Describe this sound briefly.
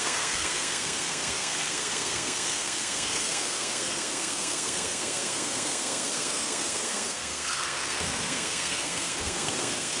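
Plastic-sheet thermoforming machine running with a steady hiss of air and machine noise.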